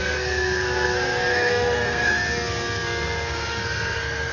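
Motor and propeller of a scratch-built RC plane whining as it flies past, swelling to its loudest about two seconds in and falling a little in pitch as it goes by.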